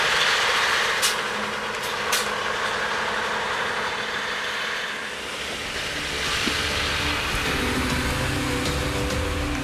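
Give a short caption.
Mitsubishi Fuso Aero Ace coach driving past and pulling away.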